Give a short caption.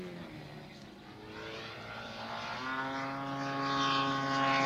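Desert Aircraft DA-120 twin-cylinder two-stroke petrol engine with canister mufflers and a 28x12 propeller, flying a large RC Extra 300 through aerobatics. The engine note falls and quietens as the throttle is cut.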